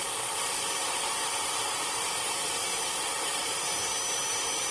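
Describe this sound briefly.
Carpet extractor's vacuum motor running steadily as its hose is worked over cloth car seats, drawing the shampoo back out of the fabric. A loud, even rushing noise with a faint high whine, unchanging throughout.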